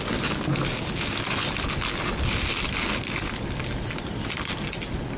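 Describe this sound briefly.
Figure packaging being handled: plastic and cardboard crinkling, with several sharp knocks.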